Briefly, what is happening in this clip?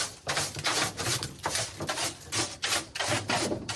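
Stiff plastic-bristle broom sweeping grit and dust across the bare ribbed metal floor of a stripped van.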